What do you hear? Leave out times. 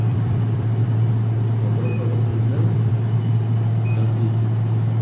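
Steady low electrical hum from training-simulator equipment.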